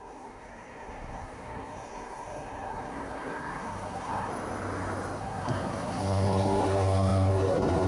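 Diesel multiple unit passenger train approaching along the line, its engine hum and wheel noise growing louder as it draws near. It is loudest about seven and a half seconds in as it passes close below, then it drops away.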